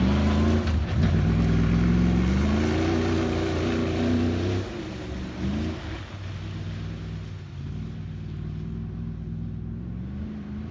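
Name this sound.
car engine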